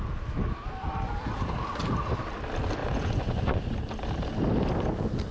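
Wind rushing over the microphone along with a rough low rumble from a mountain bike rolling over uneven ground. A faint whistling tone comes in for a second or so about a second in.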